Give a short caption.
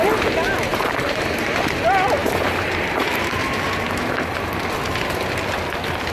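A trailer home fully involved in fire, burning with a steady rush and irregular sharp pops and crackles. Faint voices can be heard in the distance.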